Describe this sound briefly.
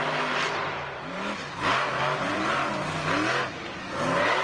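Monster truck engines revving hard, their pitch climbing and dropping again and again as the trucks power over a sand hill.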